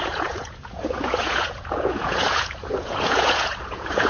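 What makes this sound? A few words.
footsteps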